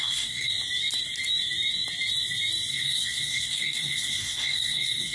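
Steady outdoor chorus of night-calling insects and frogs: a continuous high ringing at two pitches, with scattered faint clicks.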